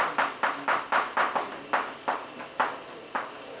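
Chalk striking and tapping on a blackboard while writing a formula: a rapid, uneven run of about fifteen sharp taps that thin out toward the end.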